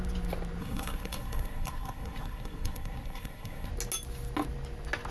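Metal spoon scraping and clinking against a ceramic bowl while scooping in mayonnaise, with light scattered clicks and one sharper clink about two-thirds of the way through. A steady low hum runs underneath.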